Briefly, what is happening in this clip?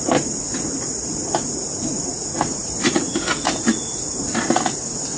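Steady high-pitched chorus of insects chirring without a break, with a few faint clicks and taps scattered through it.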